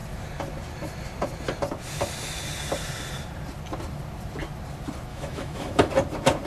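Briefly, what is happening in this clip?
Light clicks and knocks of screws and a hand tool on the sheet-metal base plate of an AT&T UNIX PC 3B1 as its screws are taken out.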